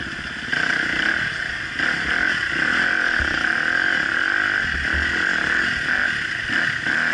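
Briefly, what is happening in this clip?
Off-road dirt bike engine running under changing throttle while riding a rough trail, recorded from a camera on the bike or rider, with knocks and clatter as the bike goes over bumps.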